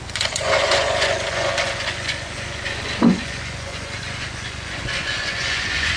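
A battery-powered Plarail toy train runs on plastic track: a steady motor hum with a rattling clatter of wheels over the rail joints. About three seconds in there is a brief, loud falling squeak.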